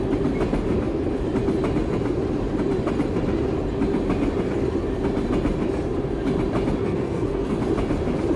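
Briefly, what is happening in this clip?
Train cars rolling past at steady speed: a continuous rumble of steel wheels on rail, with a rapid run of clicks as the wheels cross rail joints.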